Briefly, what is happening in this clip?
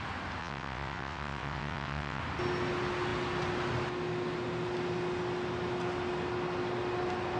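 Downtown street ambience of road traffic, a continuous wash of passing cars, which changes abruptly several times as the shots cut.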